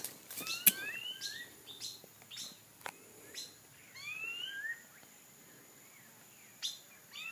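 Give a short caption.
Small birds chirping: short rising chirps, often in quick pairs or clusters, repeating throughout.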